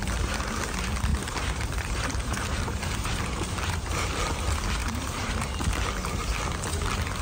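Light rain falling, a steady patter of many small drops, over a low rumble.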